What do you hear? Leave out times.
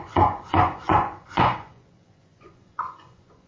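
Kitchen knife chopping sweet potato into cubes on a wooden cutting board.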